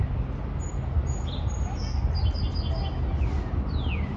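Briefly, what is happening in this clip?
Wild songbirds calling.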